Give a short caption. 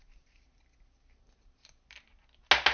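Plastic motorcycle phone-mount parts and a small hex key being handled to undo the mount's bolt: faint scattered clicks.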